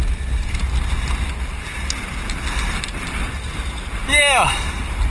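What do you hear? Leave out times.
Wind buffeting the microphone at the top of a sailboat's mast, a steady low rumble.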